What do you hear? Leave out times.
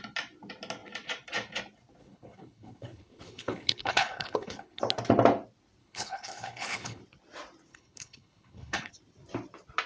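Small metal clicks and scrapes of skateboard truck hardware, as nuts are threaded onto the mounting bolts and turned with a screwdriver.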